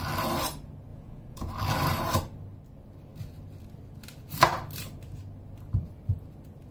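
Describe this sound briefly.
A chef's knife slicing a red onion on a wooden cutting board.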